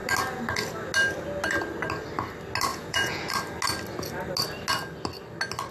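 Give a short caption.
A spoon clicking and scraping against a plate while stirring a thick tandoori masala paste.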